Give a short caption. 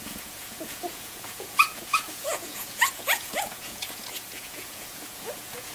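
Newborn English springer spaniel puppies squeaking and whimpering faintly while nursing.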